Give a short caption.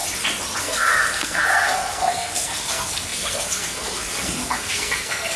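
Domestic hens clucking in short, repeated low calls, with a few sharper two-note calls, over a steady hiss like running water.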